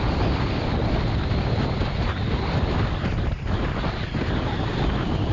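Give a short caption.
Wind buffeting the action camera's microphone in a steady low rumble, over the rush and slap of water under a slalom windsurf board sailing at speed.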